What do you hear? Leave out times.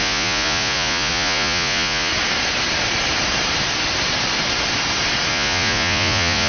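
Steam locomotive blowing off steam: a loud, steady hiss of escaping steam.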